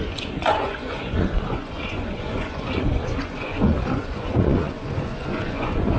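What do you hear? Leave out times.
Mountain bike riding over a wet road: tyre rumble and wind on the microphone, with a few sharp clicks and rattles from the bike.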